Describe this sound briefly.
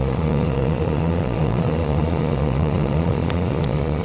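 Steady jet airliner cabin noise during descent: the low rumble of the engines and rushing air, with a steady mid-pitched hum over it.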